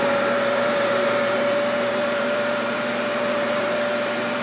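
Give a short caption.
RevAir reverse-air blow dryer running on low heat at suction (tension) level 4: a steady whooshing rush of air with a constant motor whine as it draws a section of hair into its wand.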